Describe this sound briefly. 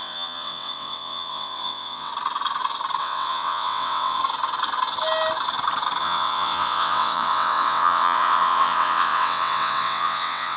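A Bachmann Class 20/3 OO-gauge model locomotive's DCC sound decoder playing Class 20 diesel engine sound through its small double iPhone mini speaker, thin in the bass, with a high whistling tone over the engine.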